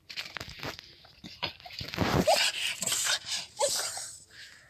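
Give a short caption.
A dog play-biting at a hand and a shoe.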